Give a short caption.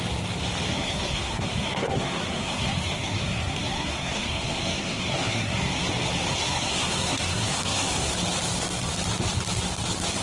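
Consumer ground fountain firework (Color Shock) spraying sparks.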